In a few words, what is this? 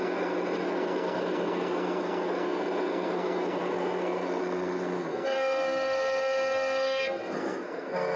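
RC truck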